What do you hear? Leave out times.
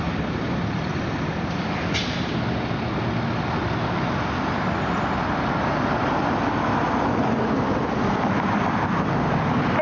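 Fire squad truck's engine running as it pulls out of the station.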